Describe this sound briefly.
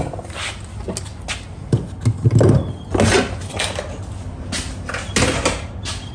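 Irregular clicks, knocks and clatter of hand tools being handled and put away.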